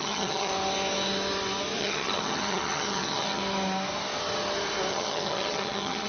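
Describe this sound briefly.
Upright vacuum cleaner running steadily as it is pushed over carpet, its motor hum wavering slightly in pitch now and then as the head moves.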